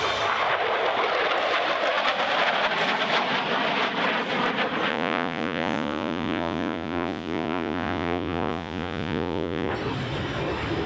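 Jet noise of a USAF F-16 Fighting Falcon's single engine in display flight: a loud, steady rushing whose pitch sinks slowly as the jet draws away.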